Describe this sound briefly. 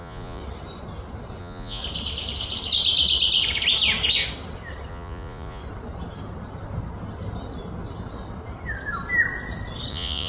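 Outdoor wildlife calls.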